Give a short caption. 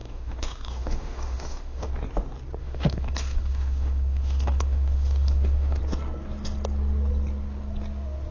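Close-up biting and chewing of flaky baked pastries, with many crisp crunches and crackles of the pastry crust between softer chewing.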